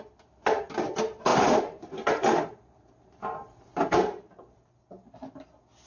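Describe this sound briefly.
Stainless-steel sheet-metal casing of a Rancilio Silvia espresso machine being handled and slid down over its frame.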